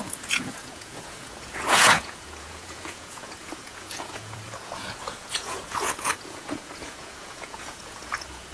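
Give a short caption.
Close-miked mouth sounds of eating pork and rice by hand: chewing and crunching.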